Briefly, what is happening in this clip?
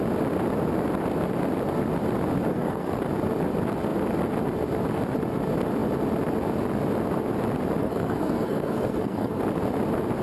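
Skysurfer FPV plane's 2200KV Turnigy electric motor and propeller running steadily under power, heard through the onboard GoPro's housing, mixed with wind rushing past the airframe. A faint steady hum sits under an even, unbroken drone.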